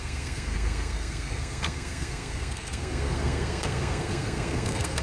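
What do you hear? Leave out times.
Honda Civic engine idling steadily, with a few light clicks scattered through.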